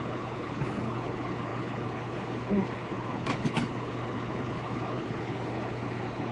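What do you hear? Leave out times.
Steady electric fan whir with a low hum, running at an even level.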